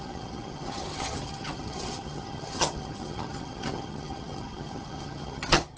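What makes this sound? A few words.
printer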